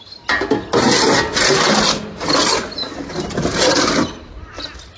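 A shovel scraping and scooping cow manure, about five scrapes in quick succession, stopping a little after four seconds in.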